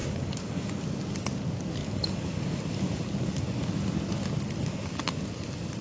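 Wood campfire crackling: scattered sharp pops and ticks over a steady low rush.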